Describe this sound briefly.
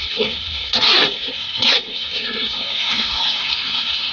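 Vegetables sizzling in hot oil in a metal wok while being stirred.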